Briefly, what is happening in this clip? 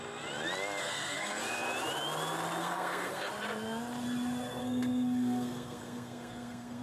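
Electric motor and propeller of a Precision Aerobatics Extra 260 RC aerobatic plane throttling up for takeoff.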